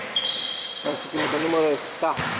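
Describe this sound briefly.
Basketball game sounds echoing in a large gym: a ball bouncing on the court, several short, shrill, high-pitched squeaks, and players' shouts.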